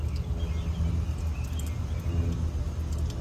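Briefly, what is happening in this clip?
Garden fountain water splashing steadily under a low wind rumble on the microphone.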